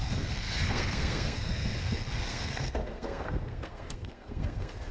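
Mountain bike riding down a rough trail: wind buffeting the microphone over tyre rolling noise, then from about halfway on a run of sharp clicks and knocks as the bike rattles over rocks and roots.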